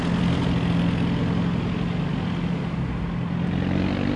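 Porsche 911 (996) Carrera 4's flat-six engine running through an exhaust with its catalytic converters removed. It holds a steady note, then begins to climb in pitch near the end as the revs rise.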